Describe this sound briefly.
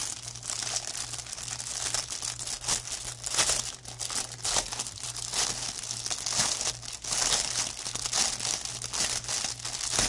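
Loud crinkling of plastic packaging: a bundle of small zip bags of resin diamond-painting drills is pulled from its clear plastic sleeve and handled, a dense crackling rustle with brief pauses.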